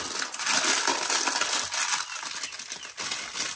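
Noodles stir-frying in a pan: a crackling sizzle with irregular clicks of a utensil against the pan.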